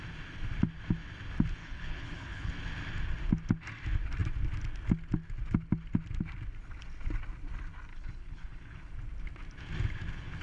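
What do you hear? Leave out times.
Wind rushing over a helmet-mounted camera as a mountain bike descends a dirt trail, with the tyres rolling over the packed dirt.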